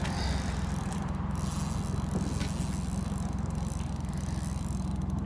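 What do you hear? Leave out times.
Boat motor running steadily with a low hum.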